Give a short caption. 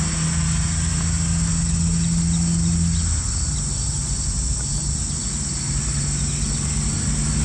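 A steady, high-pitched chorus of insects in the summer pasture grass, with a steady low hum underneath.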